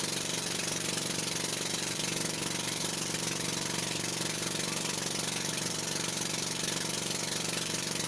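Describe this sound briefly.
A small fishing boat's engine running steadily while under way, an even drone that holds the same pitch throughout, over a constant hiss of water rushing past the hull.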